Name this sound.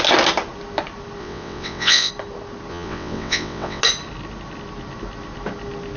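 plastic bag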